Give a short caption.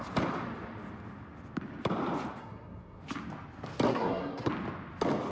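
Tennis rally on an indoor court.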